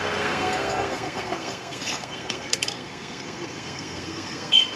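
Street-food stall ambience: a voice talking in the first two seconds over steady street noise. A few light metal clinks follow about two to three seconds in, and a sharper ringing clink comes near the end, like utensils against a metal pan.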